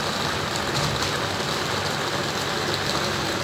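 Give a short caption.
Fish and vegetable tagine simmering in a pan: a steady bubbling and sizzling.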